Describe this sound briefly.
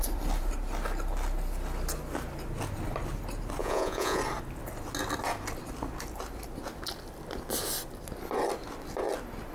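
Chewing and crunching fried rice, with a wooden spoon and a fork scraping and knocking against a plate as the last of the rice is gathered up.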